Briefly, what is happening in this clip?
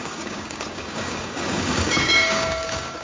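Brown kraft packing paper crinkling and rustling as it is pulled out of a cardboard box.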